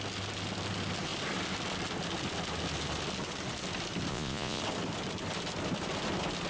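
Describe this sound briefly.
Heavy rain mixed with small hail beating on a vehicle, heard from inside the cab as a dense, steady hiss with many small ticks. A steady hum joins in a middle stretch between two abrupt cuts.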